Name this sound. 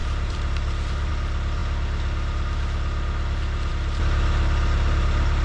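trencher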